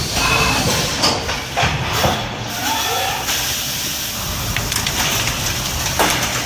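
A Haas VF-2SS CNC mill's 12 mm four-flute carbide end mill is side-milling S355 steel plate at full depth, at about 8,000 rpm under flood coolant. It makes a steady hissing cutting noise over a low machine rumble, with a couple of sharp ticks in the second half.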